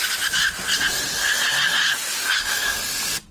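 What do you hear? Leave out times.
Compressed-air blow gun hissing in blasts.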